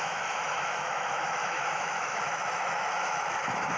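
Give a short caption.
ADAC EC135 rescue helicopter running on the ground.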